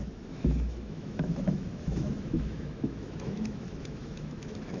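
A 2x2 speedcube being handled and turned in the hands, giving light plastic clicks and taps. There are dull thumps against the table in the first second and again around two seconds in.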